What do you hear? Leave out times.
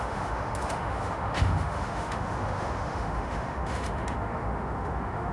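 Steady low outdoor background noise with a few faint soft knocks.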